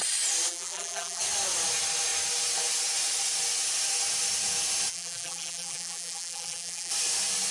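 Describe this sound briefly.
Plasma torch on an automated pipe-cutting machine cutting a steel pipe.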